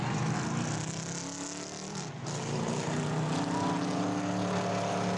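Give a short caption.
Super late model stock cars racing on an oval, several V8 engines running together. Their pitches rise and fall as the cars go around and pass.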